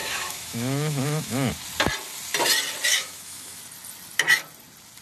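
Diced ham and frozen mixed vegetables sizzling on a hot steel griddle. A metal spatula scrapes and clinks across the plate several times as the food is flipped. There is a brief vocal sound about half a second in.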